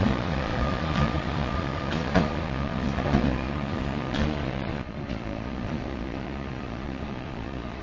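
ÖBB Railjet train with a Class 1116 Taurus electric locomotive moving away, its wheels clicking over rail joints about once a second with a faint steady whine. The clicks stop about four and a half seconds in and the rumble fades as the train recedes.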